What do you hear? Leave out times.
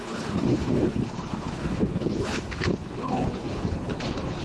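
Wind buffeting the microphone in gusts over choppy, lapping water.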